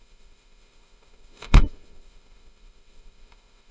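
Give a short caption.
Parts and tools being handled during assembly of a mini dirt bike's rear shock mounting.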